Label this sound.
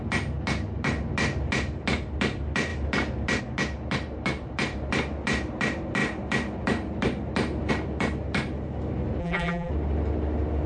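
hammer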